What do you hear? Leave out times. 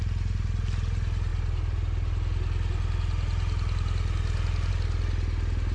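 BMW motorcycle engine running steadily, its sound deep and even throughout.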